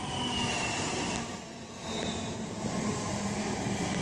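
Two coupled Class 350 Desiro electric multiple units pulling into the platform, wheels running over the rails, with a high whine that falls in pitch during the first second or so.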